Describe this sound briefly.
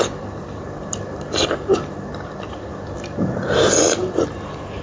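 Someone eating ripe mango slices, biting the flesh off the skin and chewing.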